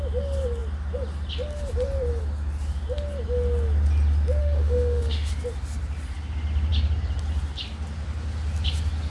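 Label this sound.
pigeon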